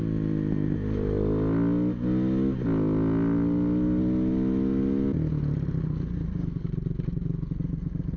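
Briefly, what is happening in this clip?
Dirt bike engine accelerating up the lane.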